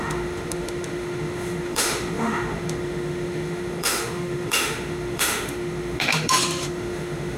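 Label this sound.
hammer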